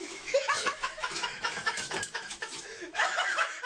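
A person laughing in short, broken chuckles.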